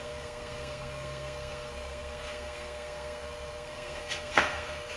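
Steady electrical hum made of several fixed tones, with a brief sharp noise about four and a half seconds in.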